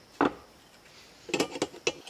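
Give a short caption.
Camp cooking gear handled at a car trunk: a long series of separate clinks, knocks and rattles as pots and stove parts are taken out and set down.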